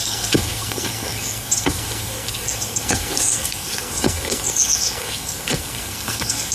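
Folding spade being jabbed down into forest soil to dig a hole: about six short, sharp chopping strikes, a little over a second apart. Birds chirp faintly in the background.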